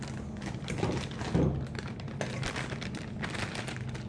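A spatula scraping stiff churro dough out of a stainless steel saucepan, with the rustle of the plastic piping bag being filled, in short irregular bouts.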